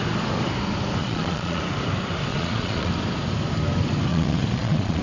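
Steady road traffic, with passing vehicle engines running in a continuous low rumble.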